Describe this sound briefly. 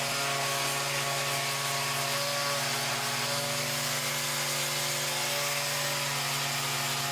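Handheld electric massager running with a steady buzzing hum as it is worked over the lower back and hip muscles to loosen them.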